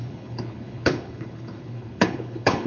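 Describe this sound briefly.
Dead-blow mallet striking the wings of a Briggs & Stratton 19 HP engine's crankcase cover to knock the freshly unbolted cover loose.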